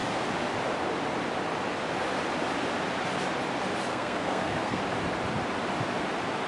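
Steady rushing of sea water past a moving ship, an even hiss with no breaks.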